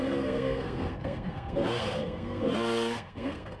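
Kawasaki KDX220 two-stroke dirt bike engine working hard up a steep rutted climb, the revs rising and falling in surges, with two sharp rises about two and three seconds in and a drop in revs near the end.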